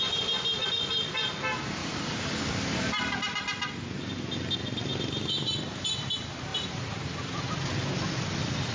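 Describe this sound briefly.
Car horns in a motorcade honking again and again, short toots and longer blasts from several vehicles, over a steady rumble of engines and road noise.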